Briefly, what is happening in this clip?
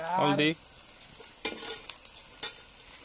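Metal spatula stirring and scraping a metal kadai of chicken curry frying over a wood fire, with a low sizzle.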